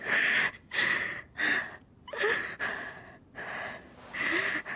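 Ragged, breathy gasps from an anime character, about eight short breaths in a row with small gaps between them, some carrying a faint whimper.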